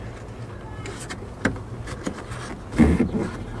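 Scattered light clicks and rustles from a bundle of crimped wires with butt-splice connectors being pushed by hand into a car door's inner cavity. A brief louder sound comes about three seconds in.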